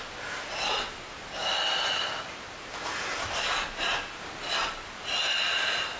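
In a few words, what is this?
breathing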